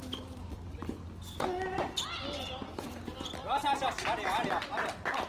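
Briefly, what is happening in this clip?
Voices chattering around an outdoor tennis court, with sharp pops of a tennis ball being struck by rackets and bouncing on the hard court.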